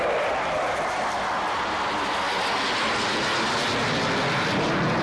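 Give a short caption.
Two Sukhoi Flanker-type twin-engine jet fighters passing overhead: a loud, continuous jet roar whose pitch falls as they go by.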